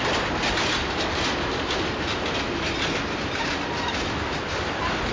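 Freight train cars, enclosed autoracks, rolling steadily past at close range: a continuous rumble of steel wheels on rail with rapid, repeated clicks from the wheels.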